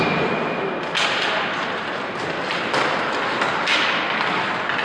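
Scattered sharp clacks of ice hockey sticks and puck, about five over a few seconds, above a steady rink background.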